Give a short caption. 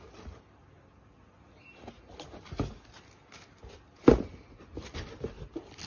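Handling noise from leather sneakers being picked up and turned over by hand: scattered rustles and soft knocks.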